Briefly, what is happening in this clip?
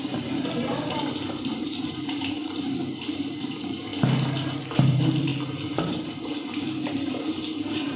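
Bathroom tap running steadily into a ceramic washbasin.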